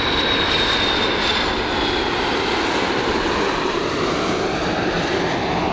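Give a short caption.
MD-80-series airliner's rear-mounted turbofan engines on landing approach, gear down, flying past.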